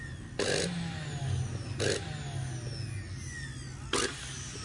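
Mixer grinder motor being tested on mains power: three short, loud, noisy bursts, about a second and a half apart, over a steady low hum.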